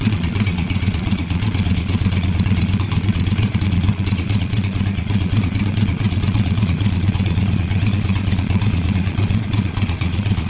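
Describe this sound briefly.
2007 Honda VTX 1300R's V-twin idling steadily through straight Muzzy exhaust pipes, a loud, deep, pulsing exhaust note.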